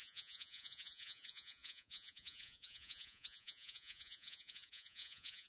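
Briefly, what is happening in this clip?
Munia nestlings begging, a fast, continuous run of high-pitched chirps as the parent feeds them.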